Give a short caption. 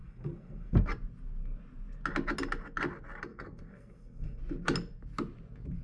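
Open-end wrench clicking and clinking on the collet nut of a DeWalt DWP611 router as the collet is tightened onto a bit. The clicks come irregularly, some in quick clusters.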